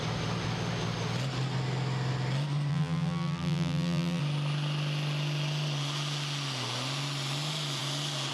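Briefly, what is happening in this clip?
Pulling tractor's diesel engine running hard under full load as it drags the weight sled.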